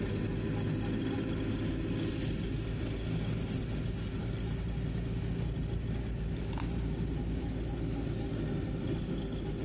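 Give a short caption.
Van driving along a village road, heard from inside the cab: a steady low engine hum with road rumble from the tyres.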